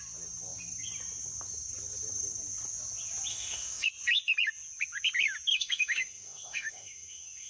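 Red-whiskered bulbul singing: faint chirps at first, then loud, quick, bright phrases starting about halfway through, followed by a short note near the end. A steady high-pitched drone runs underneath.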